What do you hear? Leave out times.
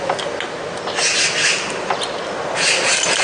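Hand tools working a scooter's front brake caliper: repeated short metallic scraping, rasping strokes with scattered sharp clicks, as a clamp is used to push the caliper pistons back in.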